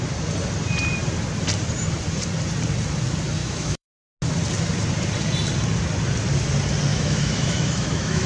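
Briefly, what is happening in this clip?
Steady low outdoor rumble.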